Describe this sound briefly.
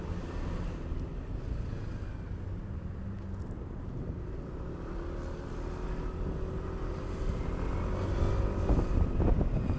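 Yamaha NMAX 155 scooter engine with an aftermarket exhaust, running at low speed in slow traffic among other vehicles.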